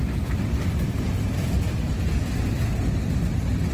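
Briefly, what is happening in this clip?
Freight train of covered hopper cars rolling past: a steady low rumble with wheels clicking over the rails now and then.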